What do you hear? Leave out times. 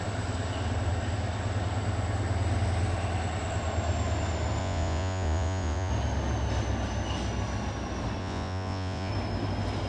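Irish Rail 071 Class diesel locomotive, with an EMD 12-645 V12 two-stroke engine, running as it hauls a train slowly toward the listener.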